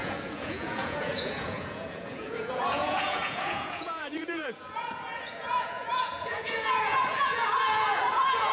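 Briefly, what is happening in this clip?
Basketball bouncing on a hardwood gym floor, with players' and spectators' voices calling out and echoing in a large gym.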